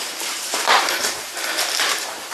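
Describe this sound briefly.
Footsteps climbing a staircase littered with loose paper and debris, each step crunching and rustling the scattered papers in an irregular pattern.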